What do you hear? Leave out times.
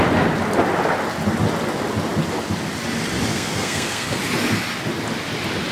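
Steady rain falling through a thunderstorm.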